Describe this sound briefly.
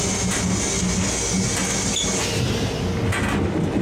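M7 railcar toilet flushing.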